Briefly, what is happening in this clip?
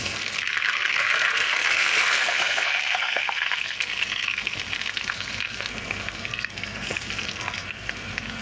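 Frozen croquettes deep-frying in very hot oil in a small saucepan.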